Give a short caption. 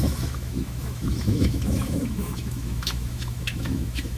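Newborn puppies grunting and snuffling, with scattered small clicks and rustles, over a steady low hum.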